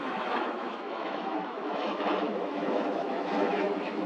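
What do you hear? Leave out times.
Steady jet noise of an F-22 Raptor's twin F119 turbofan engines as the fighter passes overhead.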